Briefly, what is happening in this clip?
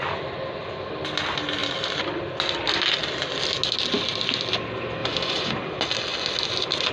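Irregular clicks, knocks and light clinks.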